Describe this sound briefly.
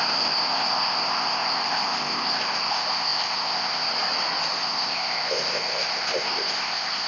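Steady high-pitched drone of insects over a broad hiss of forest ambience.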